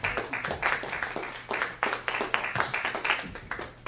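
Audience applauding with fairly sparse, irregular claps that die away near the end.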